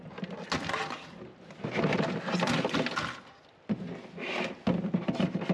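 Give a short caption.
Live blue crabs being tipped into a sink: their hard shells clatter and knock against each other and the sink in repeated bursts.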